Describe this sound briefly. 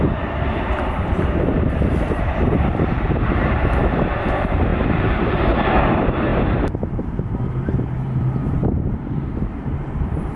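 Jet airliner engines.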